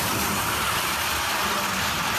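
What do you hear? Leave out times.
Tri-ang R.159 model diesel locomotive and its train running along the track.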